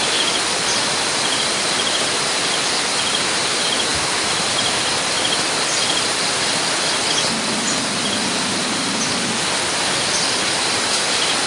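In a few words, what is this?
birds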